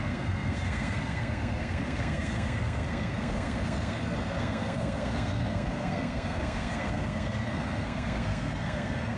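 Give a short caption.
Intermodal freight train's well cars rolling past: a steady rumble of steel wheels on the rails.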